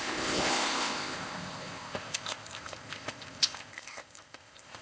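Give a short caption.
A vehicle passing close by.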